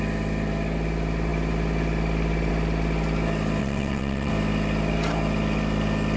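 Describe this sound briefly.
Kubota compact tractor's diesel engine running steadily while its backhoe works, breaking and lifting pond ice, with a few faint knocks of ice.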